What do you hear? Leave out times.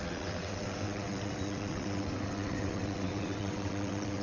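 Steady low electrical hum of substation power transformers, a few even tones held together over a background haze.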